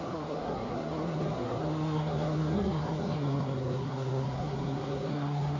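Diesel-hauled passenger train running along the track with a steady low engine drone and wheel rumble. The drone's pitch steps up about half a second in and shifts again about halfway through.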